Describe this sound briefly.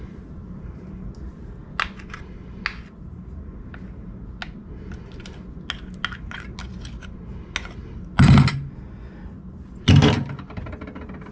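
Metal spoon clicking and scraping against a plastic measuring spoon and a mixing bowl while mayonnaise is scooped out.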